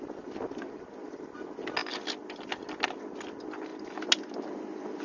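Light metallic clinks and scrapes from tools being handled under a truck beside its wheel, over a steady low machine hum; one sharper click comes a little before the end.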